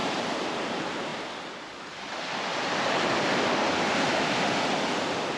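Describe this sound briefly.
Small waves breaking and washing up a sand and shingle beach.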